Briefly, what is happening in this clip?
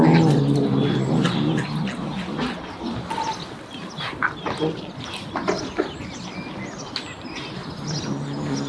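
Domestic cat yowling.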